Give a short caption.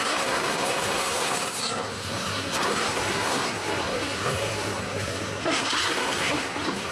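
Cat tracked hydraulic excavator's diesel engine running steadily under load, with clattering and scraping of gravel and stones as the bucket digs and dumps.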